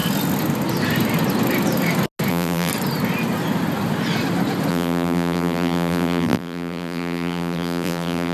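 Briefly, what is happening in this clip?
Park ambience: a steady low rumble with scattered short chirping calls from birds.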